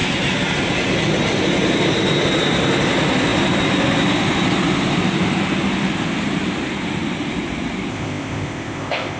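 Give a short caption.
A train moving through the station.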